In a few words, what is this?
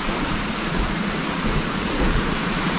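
waterfall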